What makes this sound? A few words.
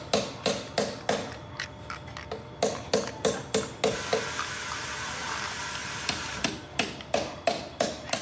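hammering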